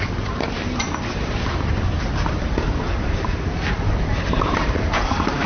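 Ambient sound of an outdoor clay tennis court: light footsteps and scuffs on the clay, with scattered faint clicks over a low steady rumble.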